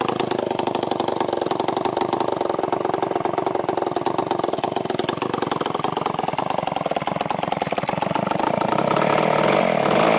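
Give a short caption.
Homelite 990G two-stroke chainsaw engine running steadily, mostly at idle.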